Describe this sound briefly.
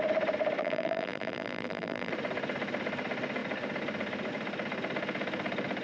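Sailboat's auxiliary engine running at a steady idle, with a few sharp clicks above it.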